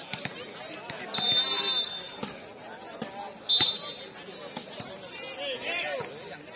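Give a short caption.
Players and spectators shouting and calling out around an outdoor volleyball court between rallies.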